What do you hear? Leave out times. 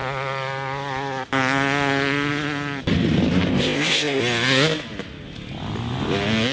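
Factory 300cc Husqvarna TC300 two-stroke motocross bike being ridden hard on the track, its engine pitch rising and falling again and again with the throttle. The sound jumps abruptly a few times as one clip cuts to the next.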